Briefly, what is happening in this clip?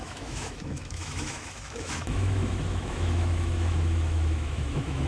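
Outboard motor on a small fishing boat running.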